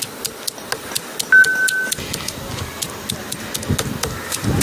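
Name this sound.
clicks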